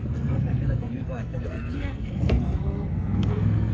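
Spectators' voices chattering in the background over a steady low rumble, with a couple of faint sharp knocks.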